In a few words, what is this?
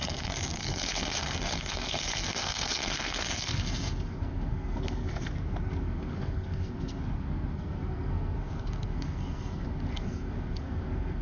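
card pack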